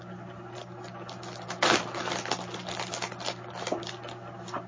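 Plastic bag of soft plastic worm baits crinkling and rustling in the hands as a worm is taken out, with scattered small crackles and one louder rustle about two seconds in.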